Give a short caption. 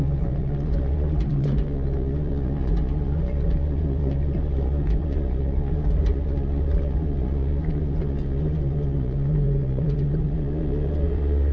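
A vehicle's engine running steadily as it drives slowly over a rocky track, heard close from the rear, with scattered small knocks and rattles.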